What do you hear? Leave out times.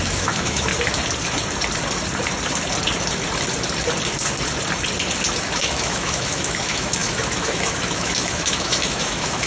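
Steady rain falling on a garden pond and its surrounding stones and plants: a dense, even patter with many small individual drop ticks.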